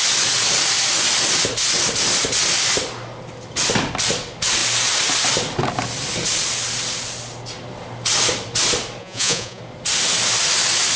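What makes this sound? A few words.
spray gun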